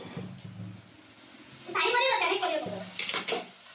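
Metal spatula clinking and scraping against a metal kadai as food is stirred, with a quick run of sharp clinks near the end.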